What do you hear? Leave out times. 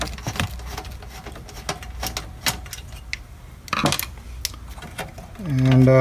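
Screwdriver backing a small screw out of a monitor's sheet-metal chassis: a run of light clicks and ticks.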